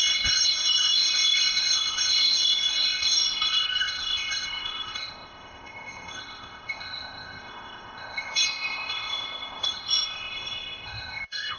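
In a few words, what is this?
chimes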